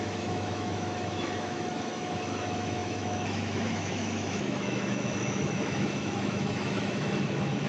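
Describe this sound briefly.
Snack-food extrusion line running: a steady machine roar of motors and fans, with several held hum tones.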